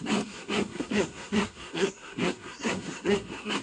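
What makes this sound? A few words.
hand saw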